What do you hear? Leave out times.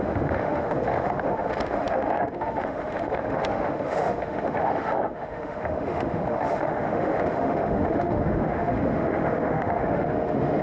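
Mountain bike descending dry, rocky dirt singletrack: the tyres rumble over dirt and stones, and the bike rattles in many quick clicks and knocks, with wind on the microphone.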